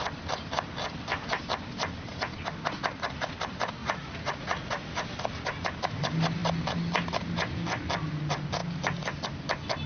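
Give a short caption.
Kitchen knife slicing a red onion on a bamboo cutting board.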